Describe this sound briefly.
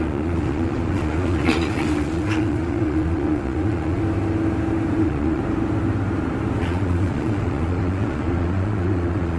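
Offshore vessel's engines and machinery running with a steady low drone and a constant hum, over the rush of sea water along the hull.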